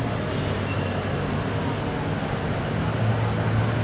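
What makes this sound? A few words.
motor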